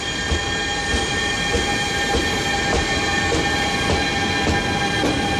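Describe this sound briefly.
A train passing close by and moving away.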